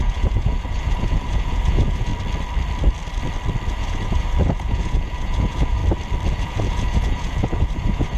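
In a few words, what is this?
bicycle riding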